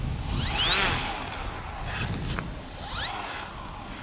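The radio-controlled floatplane's motor and propeller revved up briefly twice, each time rising in pitch, with a high steady whine, then dropping back.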